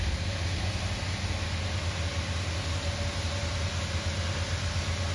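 Engine of a van-mounted steam-cleaning pressure-washer rig running steadily with a low pulsing hum, over the hiss of the water jet on the paving.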